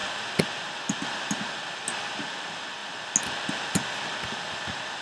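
Scattered sharp clicks of a computer mouse and keyboard, about ten in all, over a steady hiss of microphone noise.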